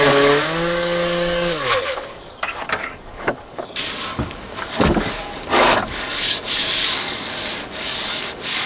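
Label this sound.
power tool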